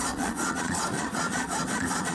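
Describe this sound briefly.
Small hand saw working back and forth, cutting through the 3/32-inch welding-rod hinge pin of a homemade aluminum camera body.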